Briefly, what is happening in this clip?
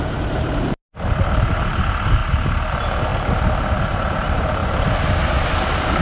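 Safari vehicle's engine running as it drives along a forest track, a steady low rumble with road noise.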